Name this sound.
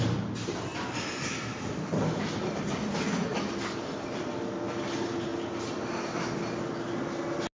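stamping press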